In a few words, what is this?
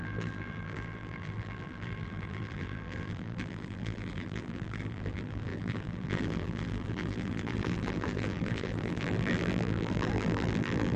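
freight train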